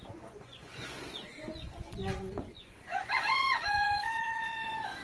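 A rooster crowing once, a long call that starts about three seconds in, holds steady and drops away near the end, with shorter fowl calls and chirps before it.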